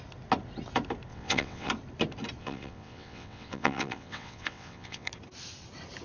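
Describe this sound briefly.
Irregular small metallic clicks and taps of pliers working on the radiator's transmission cooler line fittings.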